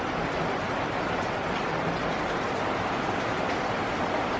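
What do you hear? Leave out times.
Steady rain.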